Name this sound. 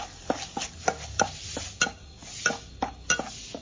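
spatula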